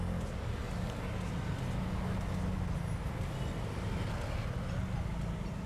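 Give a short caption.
Road traffic with a motor vehicle engine running close by: a steady low hum over general street noise.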